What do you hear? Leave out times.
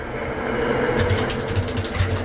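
Typing on a computer keyboard.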